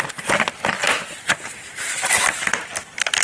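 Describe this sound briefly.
Hard plastic parts of a Shark Apex DuoClean vacuum being handled and fitted together by hand, with the motor off: irregular clicks, knocks and rattles of plastic on plastic.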